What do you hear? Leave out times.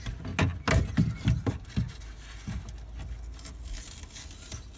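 Plastic clicks, knocks and creaks of an old BMW E46 rear light cluster being forced out of its opening in the body, stuck in place after years.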